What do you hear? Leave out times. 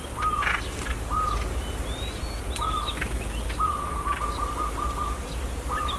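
Zebra dove cooing.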